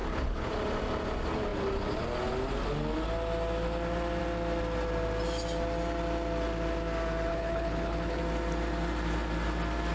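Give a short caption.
Caterpillar C7 diesel engine of a Ford F750 bucket truck running steadily while it drives the hydraulics of the raised aerial boom.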